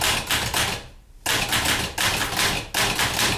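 Vintage manual typewriter being typed on: keys striking in two quick runs of clattering keystrokes, about seven a second, with a short pause between them about a second in.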